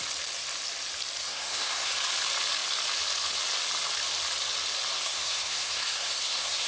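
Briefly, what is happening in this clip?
Chicken pieces frying in hot oil in a pot.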